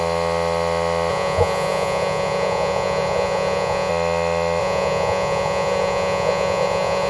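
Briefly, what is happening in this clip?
Electric air pump running with a steady, unchanging hum while inflating an air mattress.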